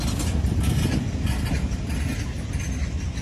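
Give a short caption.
Freight train of bottle (torpedo) cars rolling past on the rails.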